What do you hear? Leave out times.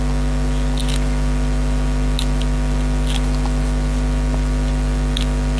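Steady electrical mains hum, with a handful of light clicks and scratches from fingernails picking adhesive foam pads off their backing.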